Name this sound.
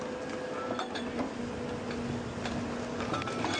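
hydraulic hammer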